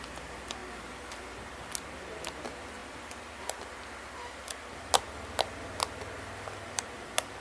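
Thick blue slime being squeezed and folded by hand, giving irregular sharp clicks and pops, louder and more frequent in the second half.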